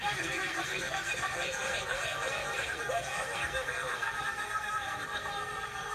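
Several voices sounding at once in a dubbed anime soundtrack, a steady jumbled clamour with no single clear speaker.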